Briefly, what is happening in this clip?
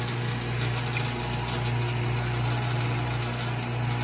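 Saw side grinder for carbide-tipped circular saw blades running steadily, a strong low motor hum over an even whir, with coolant pouring over the blade.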